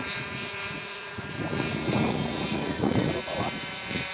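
Small radio-controlled model airplane's motor and propeller whining steadily overhead, with louder rushing noise partly covering it in the middle.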